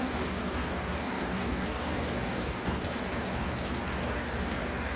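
A kitten playing with a braided string toy on a hardwood floor: faint scattered jingling and light ticks, with a few brighter clusters about one and a half and three seconds in, over a steady low hum.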